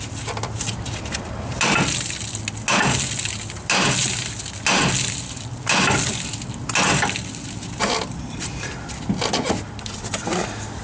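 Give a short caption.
A hammer beating on a Fox-body Mustang's front steering spindle.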